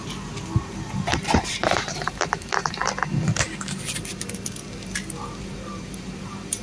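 Cat crunching dry kibble, a run of short sharp crunches and clicks starting about half a second in and lasting about three seconds, then only a few faint ticks.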